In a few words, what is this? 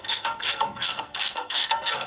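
ratchet wrench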